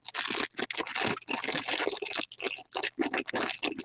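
Shiny foil blind bag of a Funko Mystery Mini crinkling and rustling in the hands as it is worked open, a quick irregular run of small crackles.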